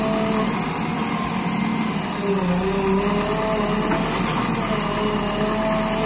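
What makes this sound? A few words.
backhoe loader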